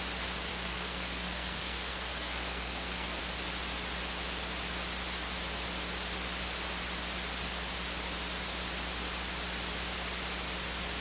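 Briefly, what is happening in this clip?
Steady, even static hiss with a constant low electrical hum underneath.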